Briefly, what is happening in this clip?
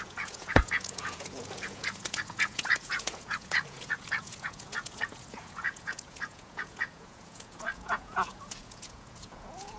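White domestic ducks calling softly in short, rapid quacks while feeding, along with the clicks of their bills pecking food off the ground.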